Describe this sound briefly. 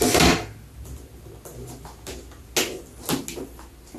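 Tarot deck being handled on a tabletop: a few light taps and card rustles.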